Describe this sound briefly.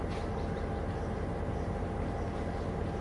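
Diesel passenger train's engine running with a steady, even drone and a few faint ticks.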